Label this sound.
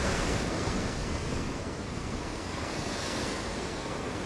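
ocean waves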